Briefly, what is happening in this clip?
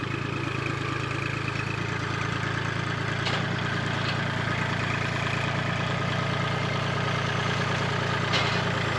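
Kubota compact tractor's diesel engine running steadily close up, with several sharp knocks as the loader works.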